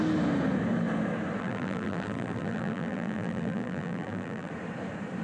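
A motor vehicle's engine running, with steady road and traffic noise; an engine tone drops in pitch and fades near the start.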